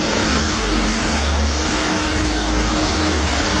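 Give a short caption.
Heavy truck engine running with an uneven low rumble and a faint steady tone, inside a loud, dense wash of noise.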